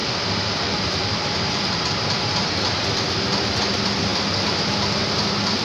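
Steady drone and rush of running machinery in a vapour absorption chiller plant, with a low hum under it.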